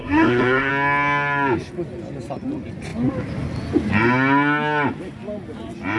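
Cattle mooing: two long, loud moos a few seconds apart, and a third beginning near the end.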